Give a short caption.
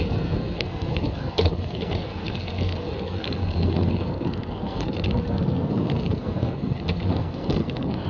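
Wind rushing over the microphone of a handlebar-mounted action camera and mountain bike tyres rumbling on a dry dirt descent while the rider coasts, with frequent clicks and rattles as the bike goes over bumps.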